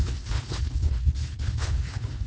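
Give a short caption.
Plastic packing wrap rustling and crinkling as a wrapped item is handled and unwrapped, a steady run of small crackles.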